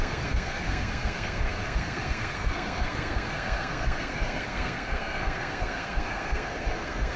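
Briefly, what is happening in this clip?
Wind buffeting the microphone of a body-worn camera, with road noise, as a cyclocross bicycle is ridden along a city street.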